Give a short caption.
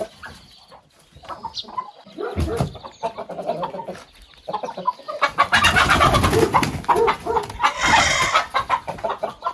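A flock of hens and roosters clucking and calling throughout.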